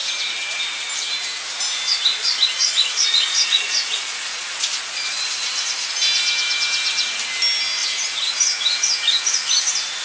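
Two runs of short, high bird-like chirps, several a second, with ringing chime-like tones between them, over a steady hiss.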